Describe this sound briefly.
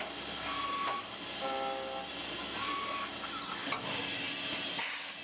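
A PORTACENTER three-spindle CNC machining center cutting brass fittings: a steady hiss of coolant spray under thin high whining tones from the spindles and tools, some gliding in pitch, with several short louder bursts of hiss.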